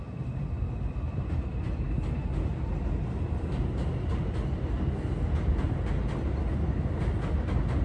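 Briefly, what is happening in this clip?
Elevated subway train running on the steel el structure overhead.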